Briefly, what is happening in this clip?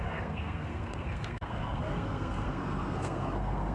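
A large bonfire of stacked logs burning, a steady rushing noise with scattered sharp crackles, under indistinct voices of people talking.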